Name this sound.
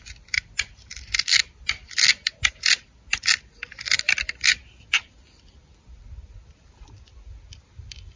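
plastic toy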